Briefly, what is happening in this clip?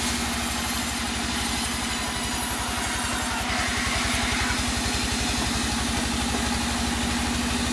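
Large vertical band saw running with a steady hum while ripping a teak log.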